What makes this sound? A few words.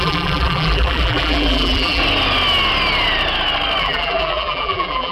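RC helicopter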